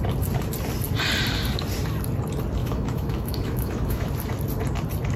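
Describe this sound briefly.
Cavachon puppy eating a small dog birthday cake: faint, irregular chewing and biting clicks.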